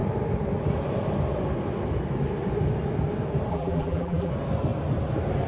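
Steady outdoor ambience of a football match: a continuous, even rumbling noise with no distinct events.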